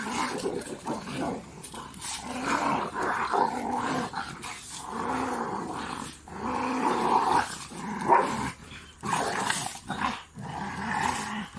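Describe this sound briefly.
Two dogs fighting, a pit bull-type and a tan dog, snarling, growling and barking in rapid, irregular bursts throughout.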